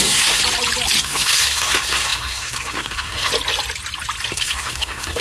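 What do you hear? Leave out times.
Pond water splashing and trickling as bucketfuls are scooped up and thrown over a tractor's engine, several splashes.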